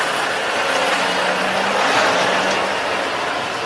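A heavy truck hauling a large wheeled vehicle on a low flatbed trailer passes close by, its engine humming steadily under tyre and road noise. The noise swells to a peak about two seconds in, then eases off.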